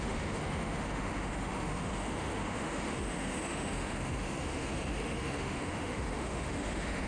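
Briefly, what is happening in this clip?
Steady rushing outdoor noise: wind on the microphone mixed with the hum of street traffic.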